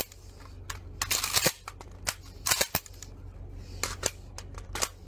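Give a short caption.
Gunshots.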